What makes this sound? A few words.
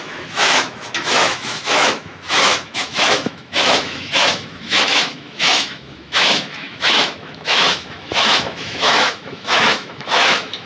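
broom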